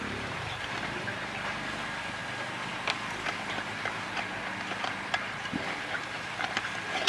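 Handling a camping cook kit in a mesh drawstring bag: faint rustling with scattered small ticks as the bag is opened and peeled off the nested pots. A short cluster of light metal clicks comes near the end as the pot lid is handled.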